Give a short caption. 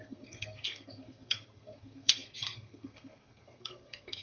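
Metal spoon clinking and scraping against a steel plate while ground spice masala is mixed, in irregular taps and scrapes.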